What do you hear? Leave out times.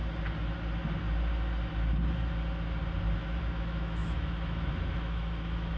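Diesel engine of a 120-size excavator running steadily while it holds and lowers a truss.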